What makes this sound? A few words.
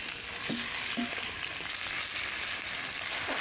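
frying onions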